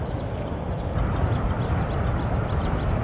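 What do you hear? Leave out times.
Small birds chirping at dawn, short high calls repeated in runs, over a steady rushing background noise. The background shifts abruptly several times.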